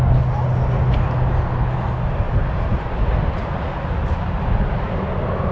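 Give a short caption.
Steady outdoor rumble of wind and distant traffic.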